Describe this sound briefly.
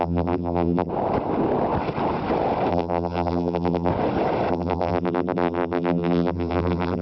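Steady rushing wind noise on a moving skier's camera microphone, mixed with the hiss and scrape of skis sliding over packed snow during a downhill run.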